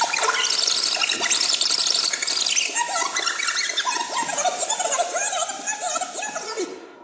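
Joystick-controlled sampler switched into 'hyperdrive': its samples play back twice as fast, a loud, dense, high-pitched garbled jumble that stops about six and a half seconds in.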